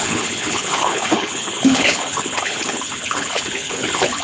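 Water sloshing in a steel pot as hands wash and squeeze shelled snail meat, with a couple of sharp clicks about two seconds in.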